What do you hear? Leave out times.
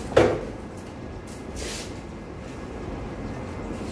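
Clunks and knocks of equipment being handled in an operating theatre: a few sharp knocks.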